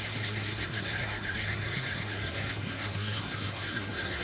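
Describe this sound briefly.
Water splashing as a hooked crucian carp is reeled in to the pier, with the fine rapid ticking of a spinning reel being wound.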